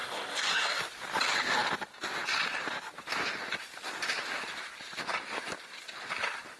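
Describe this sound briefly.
Snow being shovelled and kicked onto a heap.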